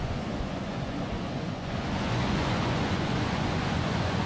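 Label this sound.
waterfall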